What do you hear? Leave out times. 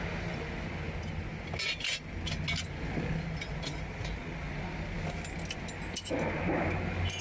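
Light metallic clinks and clicks of tools being handled during repair work, a few scattered strokes, over a steady low hum.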